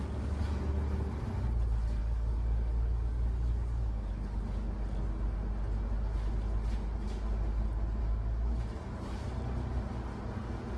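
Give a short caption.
Cabin noise of a moving Alexander Dennis Enviro500 MMC double-decker bus.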